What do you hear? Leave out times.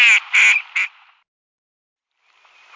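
Northern shoveler ducks calling with short nasal quacks.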